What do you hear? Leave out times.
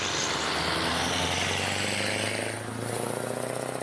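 Classic heavy-truck diesel engines, Scania 143M V8s and a Volvo F16 on open exhaust pipes, pulling away under load.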